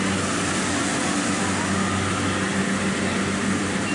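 Kubota DC-70 rice combine harvester running steadily while harvesting: a constant diesel engine hum over the even noise of its cutting and threshing works.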